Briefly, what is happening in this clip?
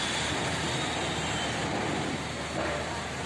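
Street traffic: a vehicle passes.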